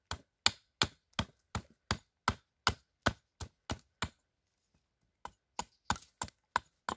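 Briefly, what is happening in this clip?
Hatchet gripped short near its head, chopping quick light blows into a piece of wood to rough out a mallet.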